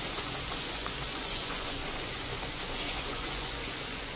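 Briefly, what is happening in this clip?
Hot oil sizzling steadily in a frying pan.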